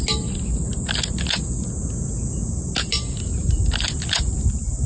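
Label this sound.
air gun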